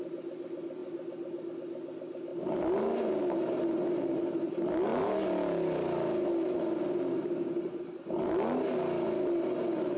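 2012 Ford Shelby GT500's supercharged V8 exhaust, heard from beside the tailpipe: idling steadily, then revved three times, about three, five and eight seconds in, each rev rising and dropping back before it settles to idle again.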